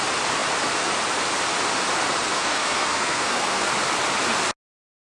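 Steady rushing of a mountain waterfall, an even hiss of falling water, cutting off suddenly near the end.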